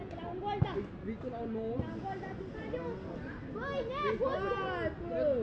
Tineretului Park, București, Romania - Kids Playing Football in Tineretului Park
Recording outside a small, concrete-floor football field with a SuperLux S502 ORTF Stereo Mic plugged into Zoom F8
2 October 2016, 12:20